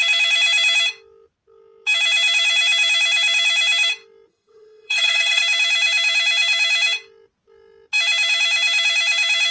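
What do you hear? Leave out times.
Samsung SGH-Z400 mobile phone playing a ringtone.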